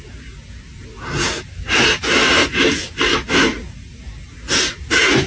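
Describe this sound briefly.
Soft, irregular breathing and sniffing from a dog and a man face to face, as the dog noses and licks the man's face: a string of short breathy puffs.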